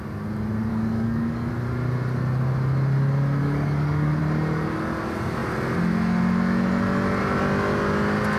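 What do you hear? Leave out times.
Honda R18 1.8-litre four-cylinder engine, heard from inside the cabin, pulling hard through the gears.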